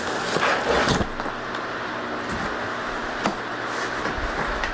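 Cardboard diamond-painting kit boxes being handled and set down on a bed, with a cluster of knocks and rustles about a second in, then softer shuffling and a few scattered taps.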